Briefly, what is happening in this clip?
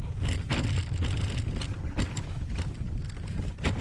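Wheelchair rolling across a railway foot crossing's deck panels and on to the path beyond: a steady low rumble with many knocks and rattles from the wheels and chair.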